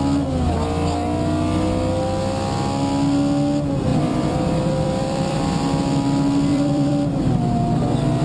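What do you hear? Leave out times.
Opel Kadett 2.0E rally car's four-cylinder engine heard from inside the cabin, revving hard and rising in pitch through the gears, with a drop in pitch at each upshift.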